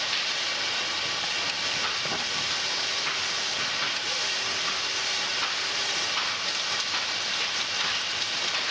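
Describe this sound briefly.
Steady, loud hiss of factory-floor machinery noise with faint steady tones running through it.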